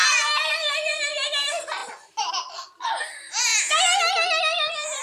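Baby's loud, high-pitched vocalizing in two long wavering stretches of about two seconds each, with a short break in the middle.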